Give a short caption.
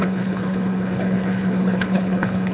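Steady low hum of room equipment with a few light, sharp clicks of plastic petri dishes being handled.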